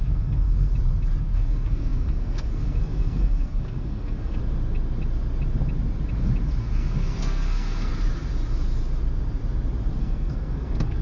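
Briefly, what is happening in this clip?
A car driving on wet city streets, heard from inside the cabin: a steady low engine and road rumble with a hiss from the tyres that swells and fades now and then.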